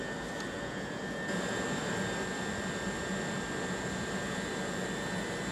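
First Capital Connect electric multiple unit at the platform, its equipment giving a steady hiss with a held high whine, which steps up a little about a second in.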